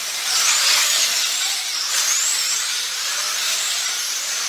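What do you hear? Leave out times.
1/24-scale slot cars' small electric motors whining at a high pitch, rising and falling in repeated sweeps as the cars speed up and slow through the turns.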